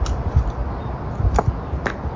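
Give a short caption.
Small clicks and taps of painting supplies (brushes, a metal clip, a palette tin) being handled and set out in a case.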